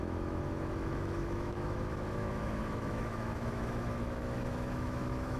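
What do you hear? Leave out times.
Honda Wave motorcycle's single-cylinder four-stroke engine running steadily on the move, freshly serviced, over steady road and wind noise.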